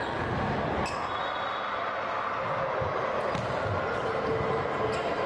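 Volleyball rally in a large gym: several sharp slaps of hands on the ball, with short sneaker squeaks on the hardwood floor, over the hall's steady din of voices and play on other courts.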